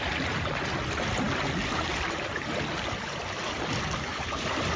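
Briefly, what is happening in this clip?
Steady rush and trickle of water along the hulls of a small sailing catamaran under way.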